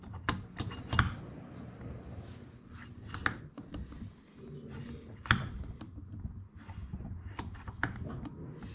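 Metal parts clicking and knocking as a pulley is handled and fitted onto a Tuff Torq K46 transaxle's input shaft: a handful of short sharp clicks, the loudest about five and a half seconds in.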